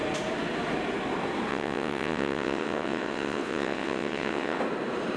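R46 subway train running past, a steady loud rumble of wheels on rail with occasional sharp clicks over the rail joints.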